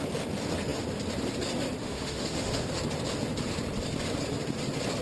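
Roller coaster train climbing its chain lift hill: a steady clattering rattle of the lift chain and car.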